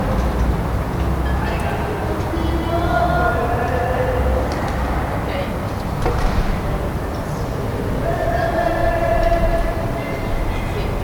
Ascolto il tuo cuore, città. I listen to your heart, city. Several chapters **SCROLL DOWN FOR ALL RECORDINGS** - Afternoon with bell and strange buzz in the time of COVID19 Soundscape
"Afternoon with bell and strange buzz in the time of COVID19" Soundscape
Chapter LIII of Ascolto il tuo cuore, città. I listen to your heart, city.
Wednesday April 22nd 2020. Fixed position on an internal terrace at San Salvario district Turin, forty three days after emergency disposition due to the epidemic of COVID19.
Start at 4:13 p.m. end at 5:09 p.m. duration of recording 55’44”.
Piemonte, Italia